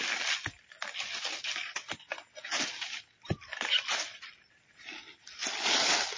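Dry bamboo leaves and twigs crunching and rustling in irregular bursts as a metal digging bar is worked through the leaf litter, with a few sharp knocks. The loudest crunch comes near the end.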